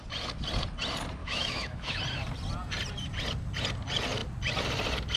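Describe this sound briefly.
Radio-controlled scale crawler truck clambering over rock and a wooden log.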